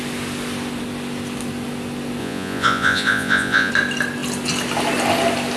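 Beer being poured from a glass bottle into a tulip glass. About two and a half seconds in comes a quick run of glugs from the bottle neck, about six a second, then the softer splash of beer filling the glass.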